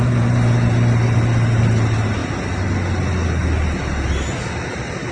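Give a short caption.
Tour bus engine running as it drives through traffic, heard from inside the cabin.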